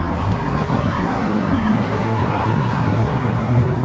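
City street traffic: a motor vehicle's engine running close by, a low steady hum over the general noise of the street.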